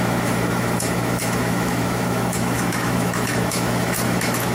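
Light, irregular clicks and ticks of a precision Torx screwdriver working tiny screws out of a portable DAC/amp's case, over a steady low hum.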